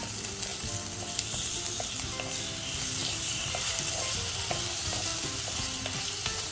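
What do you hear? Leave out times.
Tomato, shallots, green chilli, ginger and garlic sizzling steadily in hot coconut oil in a pan while being stirred, with the spatula clicking and scraping against the pan now and then.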